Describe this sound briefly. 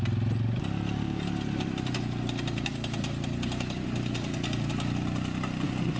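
Suzuki KingQuad ATV's single-cylinder engine running under load as the quad is driven on square wheels.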